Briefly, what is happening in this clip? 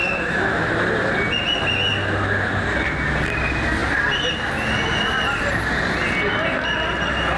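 Busy crowd babble with indistinct voices calling out, a steady noisy background, short high whistle-like tones recurring throughout, and a few sharp clicks.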